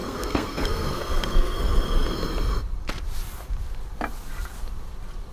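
Electric coffee grinder motor running with a steady whine that cuts off about three seconds in, over a low rumble. Then a couple of light knocks.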